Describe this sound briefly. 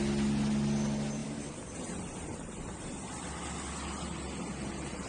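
American semi-trucks passing close by, their diesel engines and tyres loud.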